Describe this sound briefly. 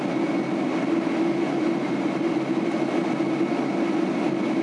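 Steady cabin noise inside a Boeing 767-300 airliner in flight: the constant drone of engines and rushing air, with a strong low hum and a faint high tone.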